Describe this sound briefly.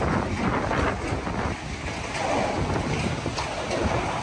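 Wind blowing across the microphone, a rough rumbling noise that swells and falls in gusts.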